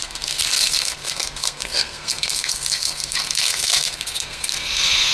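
Foil trading-card pack wrapper crinkling and tearing as it is ripped open by hand: a run of dry crackles, sharpest about three and a half seconds in, then a steady soft hiss near the end.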